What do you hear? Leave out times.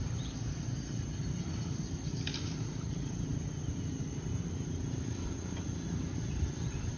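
Steady high-pitched chorus of insects, over a low, steady rumbling noise.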